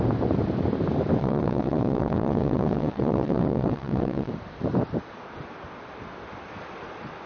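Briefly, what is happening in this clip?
Wind buffeting a phone's microphone at the shore.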